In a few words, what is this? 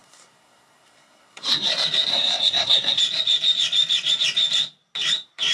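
hacksaw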